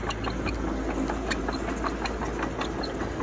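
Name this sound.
bulldozer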